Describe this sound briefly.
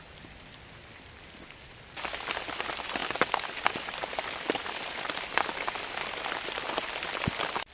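Heavy rain falling in a forest, a steady hiss full of sharp individual drop strikes.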